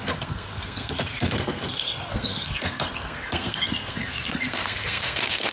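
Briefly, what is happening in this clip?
Scattered clicks and rustles of handling, with several bunched together late on, while small birds chirp in the background.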